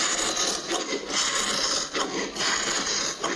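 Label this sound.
scissors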